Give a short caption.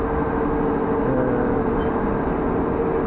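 Passenger train running at speed, heard from inside the carriage: a steady rumble of wheels on the rails with a steady hum.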